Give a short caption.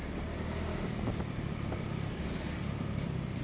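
Motorcycle engine running steadily while riding, with wind noise on the microphone.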